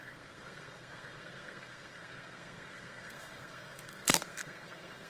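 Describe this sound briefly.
Steady trickle and rush of running rainwater.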